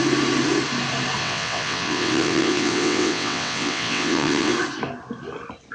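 Bathroom sink tap running, water splashing into the basin while rinsing after brushing teeth; the tap is shut off about five seconds in, followed by a few small clicks.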